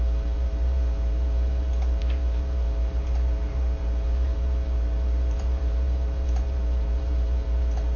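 A few faint, sharp mouse clicks, spaced irregularly, over a steady low electrical hum.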